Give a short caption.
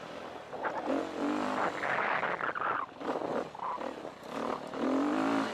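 KTM 350 EXC's four-stroke single-cylinder engine revving up and down repeatedly as the dirt bike is ridden hard over rough trail, with occasional knocks and rattles from the bike over the ground.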